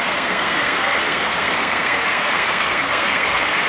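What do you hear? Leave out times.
Small rocky mountain creek running over stones and fallen logs: a steady rush of water.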